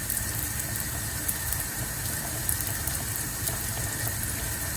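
Rounds of pişi dough deep-frying in hot oil in a pot: a steady sizzle flecked with small crackles.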